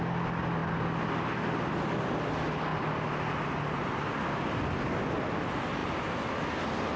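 Semboku Rapid Railway 9300 series electric train running along the line, a steady rush of running noise mixed with road traffic. A low hum under it fades out about halfway through.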